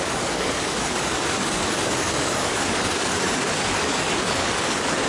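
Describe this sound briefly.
Rocky mountain stream rushing over and between boulders below a waterfall: a steady hiss of running water that grows gradually louder.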